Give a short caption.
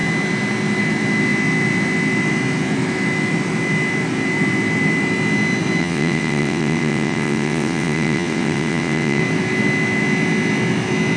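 Cabin noise of a Boeing 747-400ER climbing after takeoff: its General Electric turbofan engines running at climb power, a steady low rumble with a high fan whine, heard from a window seat over the wing.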